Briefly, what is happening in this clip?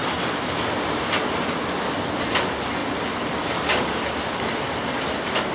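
Steady rain falling, with frequent sharp single drops ticking close by at irregular moments.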